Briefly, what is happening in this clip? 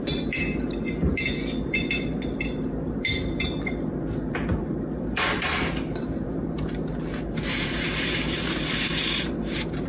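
A utensil clinking against a small glass bowl as black olives are picked out of it: a scatter of irregular clinks.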